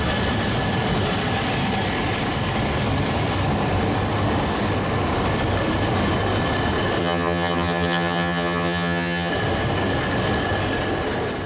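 Shinkansen bullet train running on elevated track: a steady rumble of wheels on rails with a thin, high, steady whine over it, fading away near the end.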